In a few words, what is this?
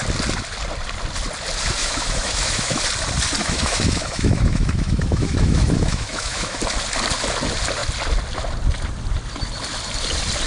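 water splashing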